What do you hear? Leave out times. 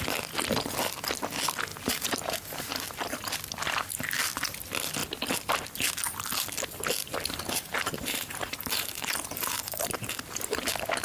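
Close-miked chewing of a mouthful of fermented skate, pork and aged kimchi, with many irregular crisp crunches.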